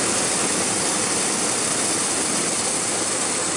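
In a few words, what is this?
balloon burner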